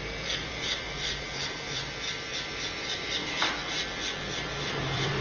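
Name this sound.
hair clipper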